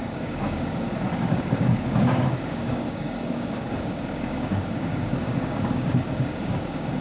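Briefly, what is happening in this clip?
JCB 3DX backhoe loader's diesel engine running steadily.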